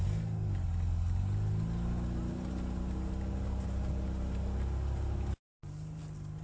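Lada Niva's engine revving up as the 4x4 pulls away over muddy ground, then running steadily under load. The sound cuts out completely for a moment about three-quarters of the way through, then the engine carries on at a steady pitch.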